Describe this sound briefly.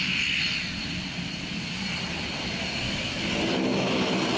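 Dash 8 Q400 turboprop airliner's twin Pratt & Whitney PW150A engines and propellers running as it taxis and turns on the runway: a steady high whine over a layered propeller drone.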